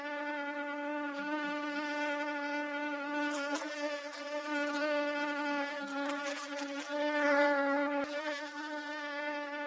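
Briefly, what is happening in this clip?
Mosquito wing whine: a steady, high buzzing hum with many overtones, wavering slightly in pitch and loudness.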